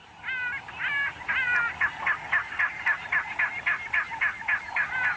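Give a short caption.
Spotted hyena calling.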